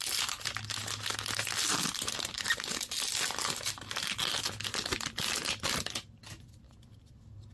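The foil wrapper of a Magic: The Gathering collector booster pack being torn open and crinkled by hand. The crackling stops about six seconds in.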